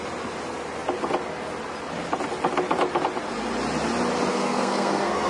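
Tractor engine running as the tractor pushes snow with its front plow blade. A run of sharp clacks and rattles comes through the middle. About two-thirds of the way through, the engine note deepens and grows louder.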